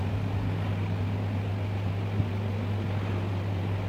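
A steady low hum with a faint hiss, and one faint click a little past the middle.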